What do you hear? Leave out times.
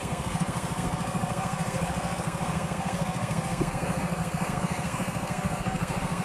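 Small boat engine running steadily under way, an even motor drone.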